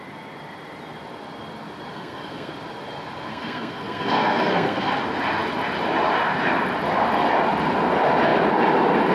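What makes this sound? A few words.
jet airliner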